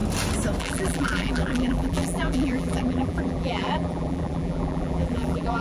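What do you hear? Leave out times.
Steady low rumble of vehicle cabin noise, with paper and a gift bag rustling as things are taken out.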